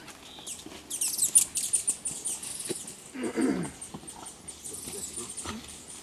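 Dog making a short, low growl about three seconds in. Earlier, about a second in, there is a brief burst of high, ringing chirps.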